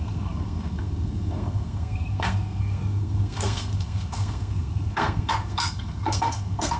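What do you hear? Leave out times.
Scattered sharp knocks and clicks in a small room over a steady low hum.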